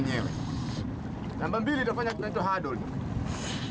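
A man speaking in short phrases over the steady low rumble of a boat's motor, with wind on the microphone.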